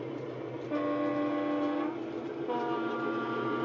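Class 73 locomotive's two-tone horn played by a DCC sound decoder through a small EM1 speaker in an OO-gauge model: a higher note for about a second, then a lower note, over a steady engine hum.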